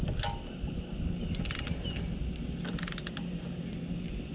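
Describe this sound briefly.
Irregular metallic clicks and clinks of a socket wrench working lug nuts as a car wheel is bolted on, some with a short ring.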